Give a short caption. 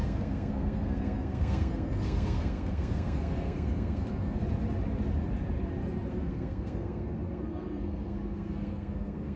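Inside a Scania K230UB single-deck city bus on the move.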